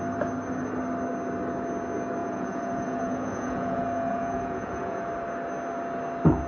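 Vacuum cleaner running steadily, an even motor noise with a constant whine in it. A brief thump sounds about six and a half seconds in.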